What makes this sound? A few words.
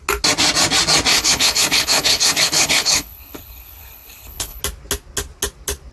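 metal filing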